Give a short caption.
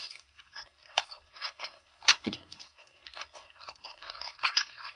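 Close-miked eating sounds: a rice ball studded with seaweed flakes and marinated raw salmon and shrimp being chewed, with dense, rapid, irregular wet clicks and smacks of the mouth.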